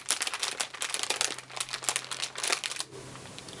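A small plastic packet being crinkled and crumpled in the hands, a dense irregular crackling that thins out about three seconds in.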